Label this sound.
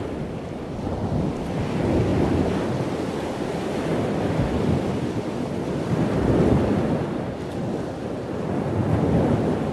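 ocean waves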